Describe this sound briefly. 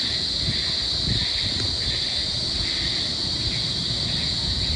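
Dusk insect chorus: a steady high-pitched drone of insects.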